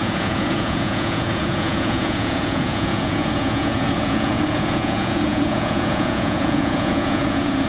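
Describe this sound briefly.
Claas Lexion combine harvester running steadily at work in a grain field, a loud, even machine drone.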